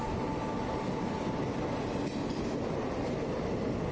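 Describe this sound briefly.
Passenger express train sounding a long, loud multi-tone horn as it runs through at speed without stopping.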